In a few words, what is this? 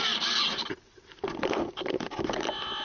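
electric motor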